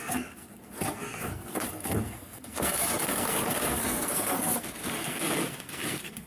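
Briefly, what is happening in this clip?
Scattered knocks and scrapes of hands working a car's steel fuel tank from underneath.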